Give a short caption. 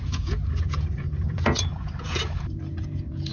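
Camp cookware and mugs clinking and clattering as hot cocoa is made: a few sharp clanks.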